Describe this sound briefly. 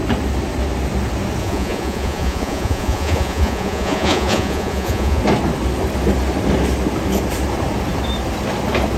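Heavy diesel earthmoving machinery at work moving stone fill.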